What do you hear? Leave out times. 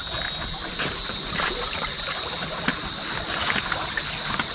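Footsteps and brushing through dry leaves and undergrowth.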